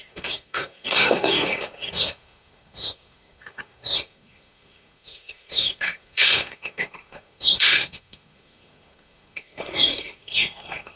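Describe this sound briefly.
Irregular clinks, scrapes and knocks of hands and metal parts being worked on a small petrol engine.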